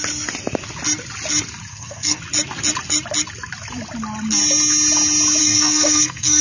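Homemade high-voltage electric-fishing rig buzzing as its switch is pressed, with the probes in the water. It buzzes for about a second, then gives a string of short zaps, then two longer buzzes of nearly two seconds each near the end.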